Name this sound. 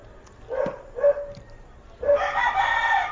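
dog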